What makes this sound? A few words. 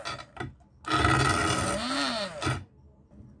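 toy motor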